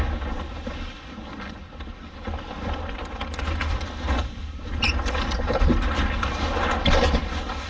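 Wind buffeting the microphone and water rushing along the hull of a Vareo sailing dinghy under way, with a few short sharp slaps or knocks about five to seven seconds in.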